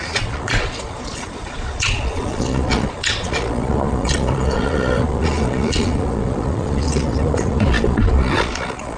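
Close-up sounds of a man chewing a mouthful of rice and fish: irregular wet smacks and clicks of the mouth.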